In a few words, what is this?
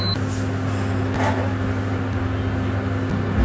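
hum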